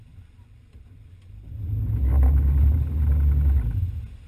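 Lifeguard rescue boat powering through breaking surf. A heavy low rumble swells up about two seconds in, holds for about two seconds, then dies away.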